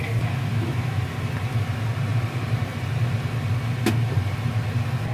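Steady low machine hum, with one sharp click about four seconds in.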